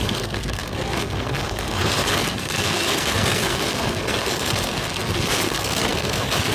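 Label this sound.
rain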